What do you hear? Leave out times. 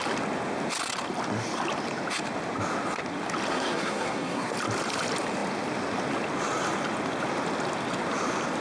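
Steady rush of fast river water flowing.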